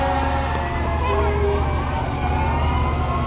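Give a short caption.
Several emergency-vehicle sirens wailing at once as parade vehicles pass.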